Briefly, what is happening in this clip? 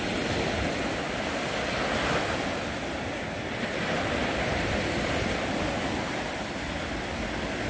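Ocean surf breaking and washing up the beach in slow swells, with wind rumbling on the microphone.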